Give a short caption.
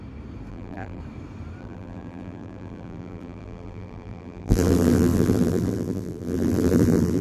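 Hot air balloon's propane burner firing in blasts overhead.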